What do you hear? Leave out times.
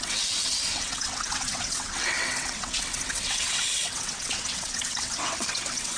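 Water trickling and dribbling as a person washes, scooping water over their arms and shoulders by hand.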